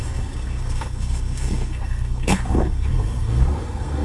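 Suzuki Jimny engine running steadily at low revs, with a single knock about two and a half seconds in.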